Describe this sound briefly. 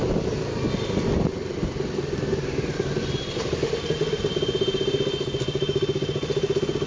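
Busy street traffic: the running engines of cars and motorbikes, with several short horn blasts.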